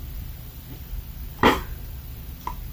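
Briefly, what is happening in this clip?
A few sharp clicks and taps from a clear plastic package being handled in the hands.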